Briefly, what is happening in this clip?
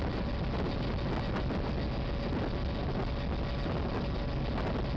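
Diesel locomotive running along the track, heard from its outside walkway: steady engine and rolling noise with heavy wind buffeting on the microphone.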